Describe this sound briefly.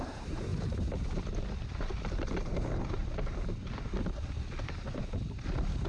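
Wind buffeting a GoPro's microphone during a fast mountain-bike descent on a dirt singletrack: a loud, steady rumble. Many short clicks and knocks from the tyres and bike running over the stony trail sound through it.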